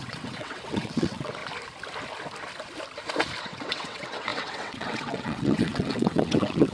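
A Rottweiler splashing about in shallow water, pawing and wading, with irregular splashes that grow louder and busier near the end.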